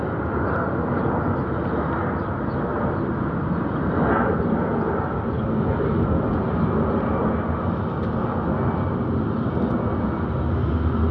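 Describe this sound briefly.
Steady, even rumble of an airliner flying high overhead.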